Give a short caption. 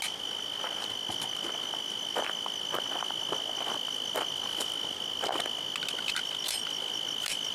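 Crickets trilling steadily on one high pitch, with sharp metallic clicks of pistols and magazines being handled and loaded.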